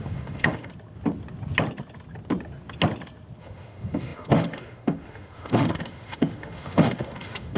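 A 38cc gas engine on a large RC plane being hand-flipped by its propeller for a start, giving a run of sharp knocks about once or twice a second. The engine does not catch.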